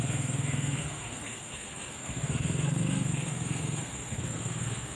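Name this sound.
fly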